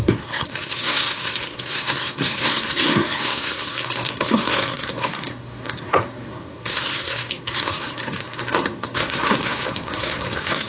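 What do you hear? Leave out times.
Rustling and crinkling as craft supplies are handled and sorted.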